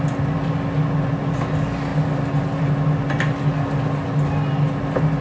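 Shrimp cooking in sauce in a pan, stirred with a spatula, which clicks lightly against the pan a few times, over a steady low machine hum.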